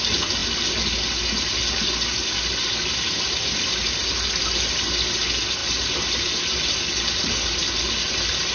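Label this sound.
noise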